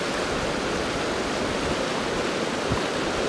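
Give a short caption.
Mountain creek running high and fast, whitewater rushing steadily over boulders, with a few brief low thumps.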